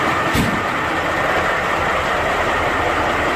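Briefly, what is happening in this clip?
Diesel locomotive engine sound of a BB 75000 starting up.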